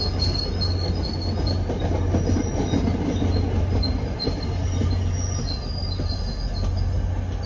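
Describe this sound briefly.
MBTA diesel-hauled commuter train arriving.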